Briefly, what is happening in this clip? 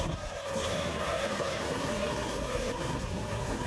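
FPV racing quadcopter's electric motors and propellers whining, heard from on board, the pitch wavering up and down with the throttle over a steady rushing noise.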